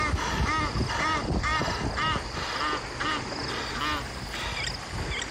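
A bird calling over and over: short calls, each rising and falling in pitch, about two a second, slowly growing fainter.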